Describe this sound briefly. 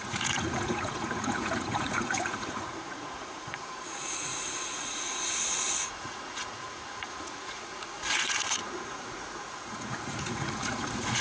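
Scuba diver breathing through a regulator underwater.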